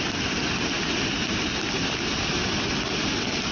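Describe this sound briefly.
Heavy rain pouring down and floodwater rushing past, a steady, loud wash of water noise.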